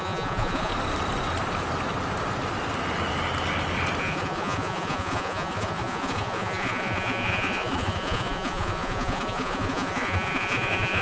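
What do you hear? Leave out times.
Steady heavy rain falling on foliage and grass. A cricket chirps in a high, pulsed trill for roughly the first two thirds.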